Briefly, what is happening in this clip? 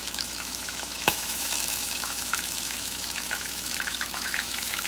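Breaded perch fillets deep-frying in hot lard, the fat sizzling and crackling steadily with many tiny pops.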